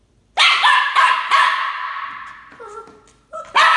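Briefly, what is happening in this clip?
Bichon Frise puppy barking.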